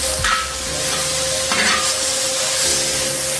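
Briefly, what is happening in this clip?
Diced pork sizzling on a hot steel discada cooking disc with no oil added, under a steady hiss.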